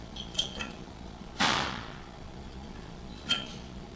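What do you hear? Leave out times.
Small metal hardware handled by hand: light clicks and taps as screws and a brass leveling-screw base plate are picked up and set on a pool-table leg.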